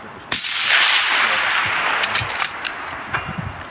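A single shot from a suppressed Tikka T3 Varmint rifle in .260 Remington about half a second in, its report rolling on and fading over about two seconds, followed by a few sharp clicks.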